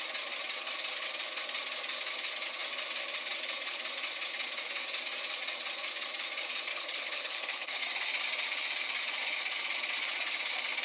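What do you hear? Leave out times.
PM Research No. 7 model steam engine running fast on steam from a copper boiler: a rapid, even mechanical beat from the piston and valve gear over a steady hiss.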